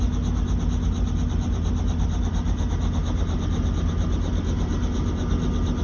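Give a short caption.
Helicopter cabin noise: a steady engine and rotor drone with a constant low hum.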